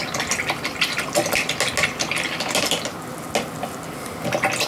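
Acrylic paintbrush being washed in a plastic tub of rinse water: faint splashing and light taps of the brush against the tub, more frequent near the end.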